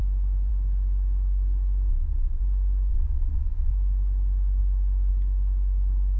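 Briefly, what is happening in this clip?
Steady low-pitched hum with a faint hiss, unchanging throughout, with no distinct events.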